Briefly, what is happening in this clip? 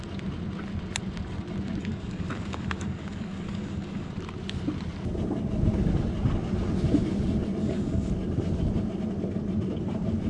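Wind rumbling on the microphone aboard an open boat, over a steady low hum.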